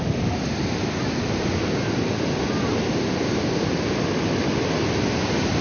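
Steady rushing of a waterfall, white water pouring through a narrow rocky gorge below.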